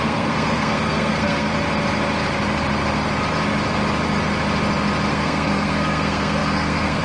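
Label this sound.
dump truck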